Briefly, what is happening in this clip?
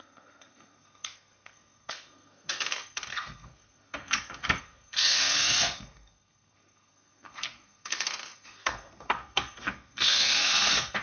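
Cordless drill-driver spinning in three short runs, undoing the screws that hold the shower's solenoid valve and pump parts. Between the runs, and before them, come knocks and rattles of plastic parts and tools being handled.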